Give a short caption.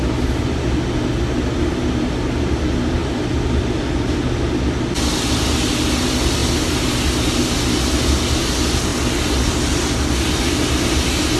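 Steady low machine hum with a background hiss.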